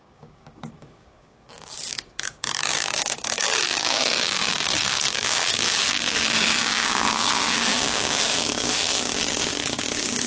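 Protective plastic film being peeled off a new oven control keypad: a few faint clicks, then a long, steady rasping rip that starts about two seconds in and runs for about nine seconds.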